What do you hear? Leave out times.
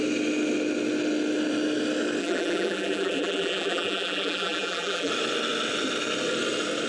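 Vortex TORNADO 4-inch dredge running steadily, heard through the water: a constant engine-and-pump hum with a steady tone, over a rushing noise of water being drawn through the suction hose.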